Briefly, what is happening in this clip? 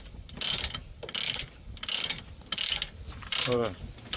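Ratchet chain load binder being cranked tight by its lever.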